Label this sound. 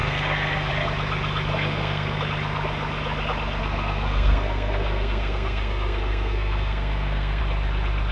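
truck engine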